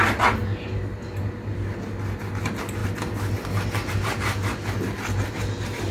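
Kitchen knife sawing through a raw red snapper fillet on a plastic cutting board: a run of short back-and-forth strokes, the blade rubbing and scraping on the board. The strokes are loudest in the first half-second.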